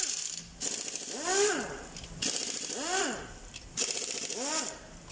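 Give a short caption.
Impact wrench undoing the camshaft cap bolts on a Toyota 2GR V6 cylinder head.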